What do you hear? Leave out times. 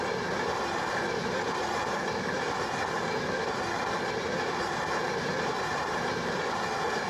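A train passing over the level crossing at speed.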